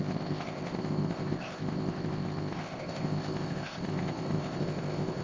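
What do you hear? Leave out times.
Riding lawn tractor engine running steadily, with a regular clatter from square nuts tumbling inside a rusty Briggs & Stratton WI engine part taped to a jacked-up rear wheel, a homemade tumbler scouring out the rust.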